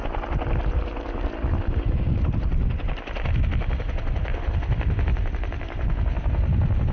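Military helicopter flying by, its rotor chopping rapidly and evenly over a deep rumble.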